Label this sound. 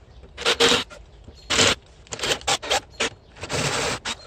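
cordless drill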